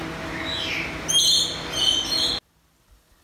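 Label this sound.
waterfall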